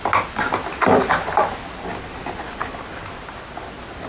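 Utility knife blade clicking and scraping against the plastic base of a shark-fin antenna while prying off plastic and adhesive: a string of small clicks and short scrapes over the first two seconds, one more click a little later, then only faint sounds.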